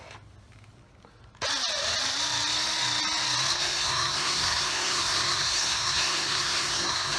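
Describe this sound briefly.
Small 12-volt polishing tool running a fluffy compounding pad over painted bodywork, cutting out scratches in the clear coat.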